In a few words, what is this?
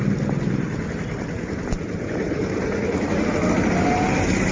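traffic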